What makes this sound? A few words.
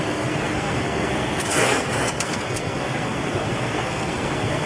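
airliner cockpit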